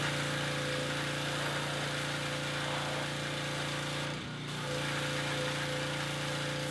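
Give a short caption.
Small gas engine of a Champion pressure washer running steadily under load, with the hiss of the high-pressure spray blasting mud off a skid steer's tracks.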